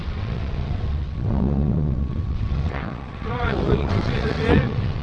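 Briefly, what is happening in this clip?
Wind buffeting the microphone of a camera on a paraglider in flight.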